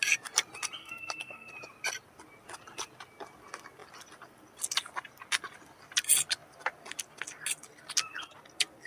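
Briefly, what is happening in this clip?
Close-miked eating: chewing and slurping rice noodles, with many sharp clicks of a fork and spoon against plates. A few short high tones come in at several points.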